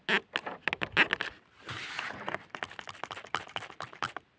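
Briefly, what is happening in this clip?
Clumpy dry soil being scraped and crumbled by hand.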